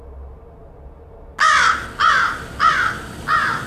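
A crow cawing: about five caws in quick succession, beginning about one and a half seconds in.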